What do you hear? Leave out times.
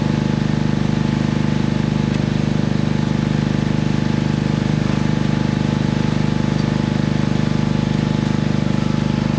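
An engine running steadily with a low, even hum.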